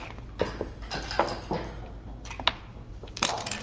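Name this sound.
dice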